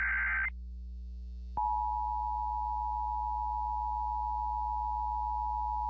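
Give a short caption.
Emergency Alert System tones from a radio broadcast.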